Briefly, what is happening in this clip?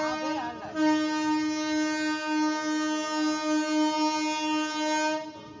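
Electric locomotive's air horn sounding one long, steady blast as the train approaches.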